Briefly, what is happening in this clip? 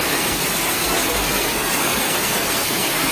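Heavy monsoon rain pouring onto a flooded street, a steady dense hiss of drops splashing into standing water.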